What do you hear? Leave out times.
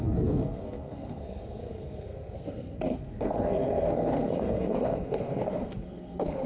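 Freebord wheels rolling over asphalt and concrete: a rough rumble that swells and fades with speed and carving. Many sharp clicks and a few heavier thumps come as the wheels cross cracks and seams in the surface.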